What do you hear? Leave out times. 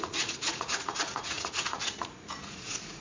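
Metal spring-coil whisk beating egg yolks and sugar in a ceramic bowl.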